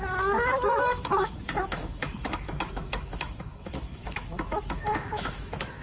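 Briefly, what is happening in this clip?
Chickens clucking.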